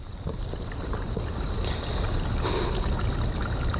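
Outdoor wind rumbling on the microphone, growing slightly louder, with a single sharp click about one and a half seconds in.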